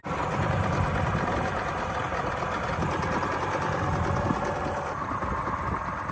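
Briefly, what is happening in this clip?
Yamaha 60 hp two-stroke three-cylinder outboard running steadily with its top cowling off.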